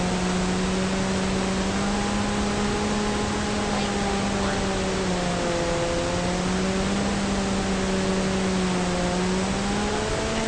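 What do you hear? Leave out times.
Electric motor and propeller of a Mako FPV flying wing running, heard as a faint hum over steady hiss.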